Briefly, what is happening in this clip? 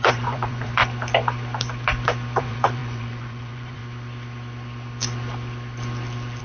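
Irregular sharp ticks over a steady low hum from a powered-up TCL flat CRT TV whose power supply is faulty. The B+ fluctuates rather than holding steady, the supply trouble that makes the set sound like a helicopter inside.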